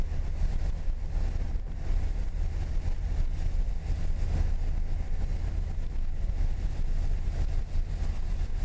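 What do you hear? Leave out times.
Car interior noise at speed: a steady low drone of engine and road noise, with the hiss of tyres on a wet track.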